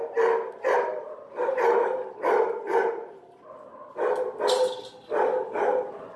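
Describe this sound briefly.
Shelter dogs barking in repeated bursts and howling.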